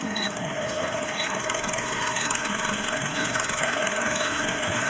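Film-projector whirring and clattering, the sound of an old film-leader countdown, with a short faint blip about once a second as the numbers count down.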